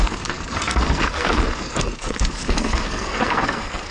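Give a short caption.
A 2021 Giant Reign Advanced Pro 29 full-suspension mountain bike riding down rocky, rooty singletrack: tyres rolling over dirt and rock, with frequent knocks and rattles from the bike.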